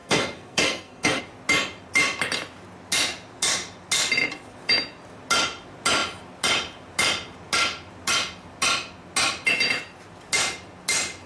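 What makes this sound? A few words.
hammer on anvil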